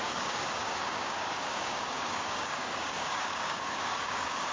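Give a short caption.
Steady road traffic as semi-trucks and cars pass on a busy street.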